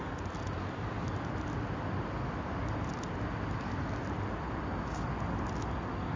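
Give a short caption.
Steady outdoor background noise: an even hiss with a low rumble and no distinct events.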